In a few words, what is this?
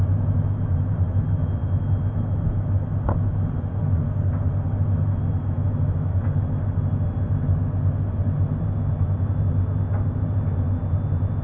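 washing machine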